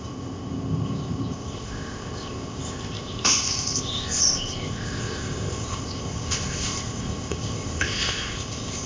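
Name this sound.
toy bat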